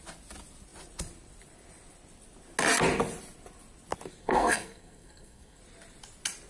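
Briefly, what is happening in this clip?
Kitchen knife cutting pieces off a scored raw green mango: scattered light cutting strokes and clicks.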